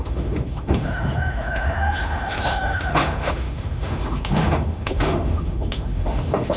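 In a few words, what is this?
rooster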